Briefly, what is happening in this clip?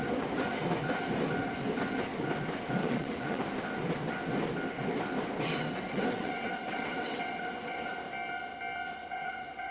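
Japanese level-crossing alarm bell ringing in rapid, even pulses while an electric commuter train runs past, its wheels clacking over the rail joints.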